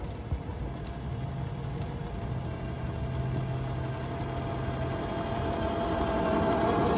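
Radio-controlled scale semi-truck running steadily as it drives closer while towing a boat trailer, growing louder throughout.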